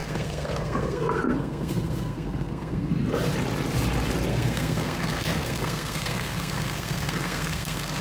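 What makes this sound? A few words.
frying pan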